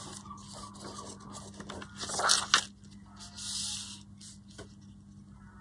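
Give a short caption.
Paper and a clear plastic acetate sheet being handled and slid over each other on a craft mat: rustling and crinkling with small taps.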